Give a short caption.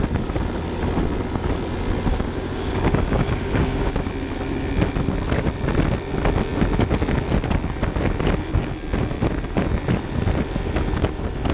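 Vespa LXV 150 scooter's single-cylinder four-stroke engine running steadily at cruising speed, with wind buffeting the microphone.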